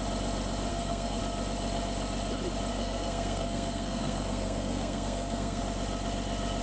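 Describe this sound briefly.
A heavy-equipment diesel engine idling steadily. It is smoking badly, and the owner puts the fault down to a bad fuel injector.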